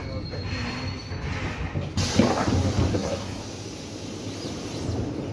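Metro train slowing to a stop with a low rumble and a thin squealing tone from the wheels and brakes. About two seconds in, a sudden hiss of air is followed by the clatter of the carriage's sliding doors opening, the loudest moment, and then the sound settles to a quieter hum.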